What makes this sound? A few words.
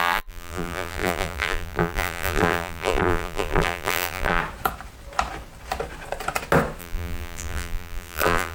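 hand tools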